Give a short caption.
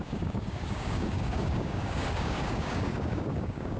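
Wind buffeting the microphone over the wash of sea waves.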